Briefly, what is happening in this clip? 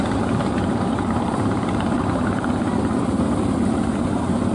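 Engines of wooden fishing boats running steadily as the boats push through breaking waves, a constant low rumble mixed with surf and wind.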